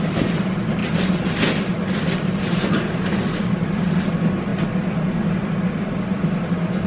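A steady low hum throughout, with light rustling and a few soft clicks in the first half.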